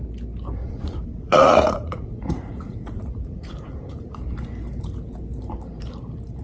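A man's loud burp about a second in, lasting about half a second, after a drink from a can. Faint wet mouth and lip-smacking clicks follow.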